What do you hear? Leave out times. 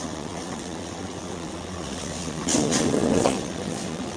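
Walking along an airport jet bridge: footsteps and rattling on the bridge floor, over a steady low hum.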